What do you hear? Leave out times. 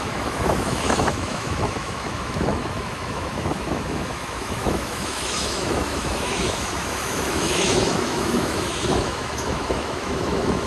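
Wind buffeting the microphone of a moving motor scooter, over steady engine and road noise.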